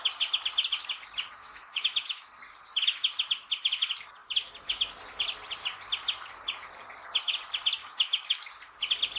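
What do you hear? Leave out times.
Japanese white-eye singing: quick twittering phrases of rapid high notes, one after another with short gaps between them.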